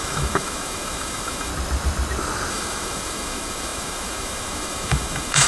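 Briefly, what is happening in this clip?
Alligator-clip test leads being handled and set down on a wooden desk.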